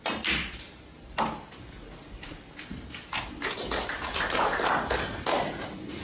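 Snooker shot: the cue strikes the cue ball, which clicks into the yellow about half a second in, and a single knock follows about a second later. Then come a couple of seconds of scattered faint clicks.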